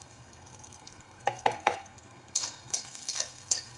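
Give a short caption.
A metal spatula scraping and clinking against a wok as sliced garlic is stirred in hot oil, over the sizzle of the frying.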